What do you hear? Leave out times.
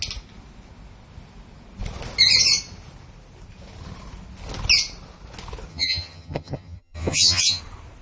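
Lovebirds giving harsh, high-pitched squawks.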